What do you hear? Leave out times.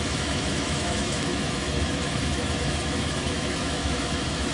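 Squid stir-frying in a pan over a gas burner: a steady low rumble with a light sizzle.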